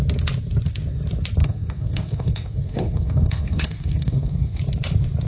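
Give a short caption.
Split logs burning in the open firebox of a wood stove: scattered crackles and pops over a steady low rumble.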